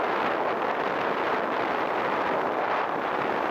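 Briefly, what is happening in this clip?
Wind rushing over the onboard camera microphone of a Skywalker v6 FPV plane, mixed with the whine of its 910kv electric motor and propeller.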